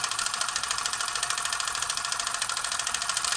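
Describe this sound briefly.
Film projector running: a rapid, even mechanical clatter that does not change.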